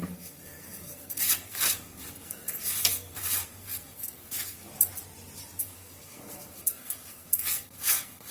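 Fingers mixing a dry spice stuffing in a stainless steel plate: irregular short scratchy scrapes of powder and fingertips against the metal, over a faint low hum.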